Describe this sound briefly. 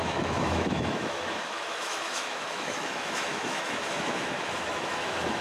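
Freight train of tank cars rolling past close by, steel wheels rumbling and clattering steadily over the rails.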